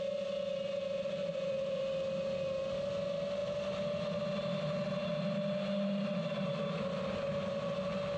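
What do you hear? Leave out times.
Brushless motors and propellers of an iFlight TITAN DC5 FPV quadcopter on a 6S pack, buzzing steadily at cruising throttle.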